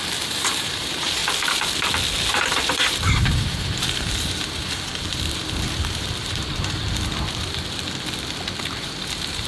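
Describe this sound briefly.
Meat and onions sizzling steadily in a stainless frying pan on a portable gas stove.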